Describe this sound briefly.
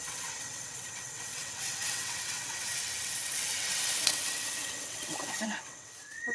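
Tall grass and rice plants rustling as a person wades through them, over a steady high insect drone.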